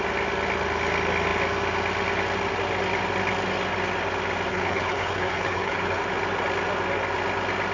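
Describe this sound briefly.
Heavy vehicle engine running steadily.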